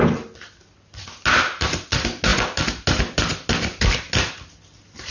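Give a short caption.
A deck of oracle cards being shuffled by hand.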